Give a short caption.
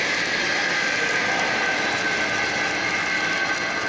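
Automatic wire-fed arc welding on a column-and-boom welding machine, running a steady hiss along the external seam of a rolled steel cement-mixer drum, over continuous workshop machinery noise with faint steady high tones.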